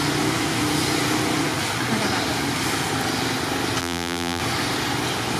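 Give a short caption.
Steady low outdoor background rumble.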